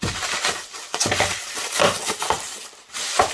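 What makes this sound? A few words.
bubble wrap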